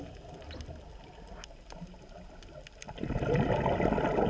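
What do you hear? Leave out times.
A scuba diver breathing through a regulator underwater.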